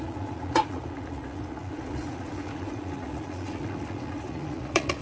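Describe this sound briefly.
Braising liquid simmering in a stainless steel pot on an induction cooker, over the cooker's steady hum.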